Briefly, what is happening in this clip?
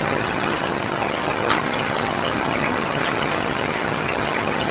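Heavy rain falling steadily: a dense, even hiss with scattered close drop hits.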